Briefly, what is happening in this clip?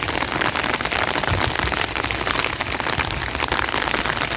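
Heavy rain falling steadily, a dense patter of raindrops.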